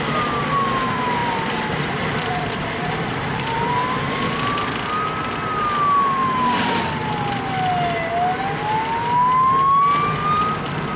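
Fire truck siren in a slow wail, rising and falling about every five and a half seconds, heard from inside a following car over its engine and road noise.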